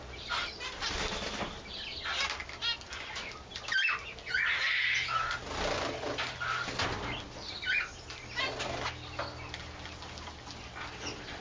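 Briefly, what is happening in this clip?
Zebra finches giving short chirping calls at scattered intervals.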